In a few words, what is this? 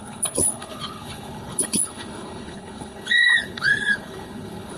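macaque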